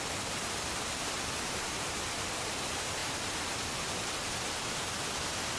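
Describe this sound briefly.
Steady pink noise: an even hiss with no tones and no change in level, the masking layer of a subliminal audio track.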